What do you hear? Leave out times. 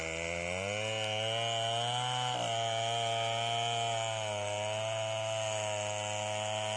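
Assembled 070 chainsaw, a big two-stroke copy of the Stihl 070, running under load with its bar buried in a mahogany trunk during felling. The engine note holds steady, dipping and recovering a little a couple of times as the cut is worked.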